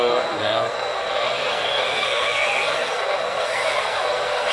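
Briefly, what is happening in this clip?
Birds chirping in short rising and falling calls through most of the clip, over a steady high-pitched tone.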